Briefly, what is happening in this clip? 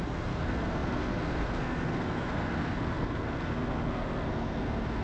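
Motorcycle engine running while riding, its pitch drifting up and down, under heavy wind noise on the microphone.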